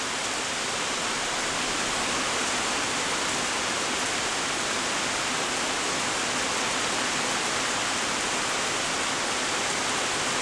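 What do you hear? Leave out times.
Steady light rain: an even hiss of many fine drops falling.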